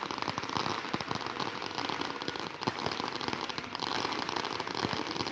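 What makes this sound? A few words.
firecrackers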